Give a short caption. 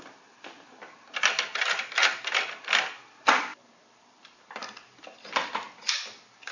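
Large plastic toy building blocks clicking and clattering as they are handled and pressed together, in irregular sharp clicks and short bursts.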